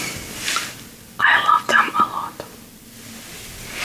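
A woman whispering briefly, a few quiet words for about a second midway. Faint soft rustles come before it.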